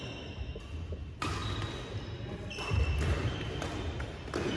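Badminton rally in a hall: rackets striking the shuttlecock with sharp cracks, shoes squeaking and feet thudding on the wooden court floor, echoing in the large room.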